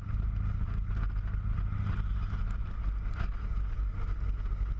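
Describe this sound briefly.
Harley-Davidson motorcycle cruising at steady highway speed: a constant low engine rumble mixed with wind rush.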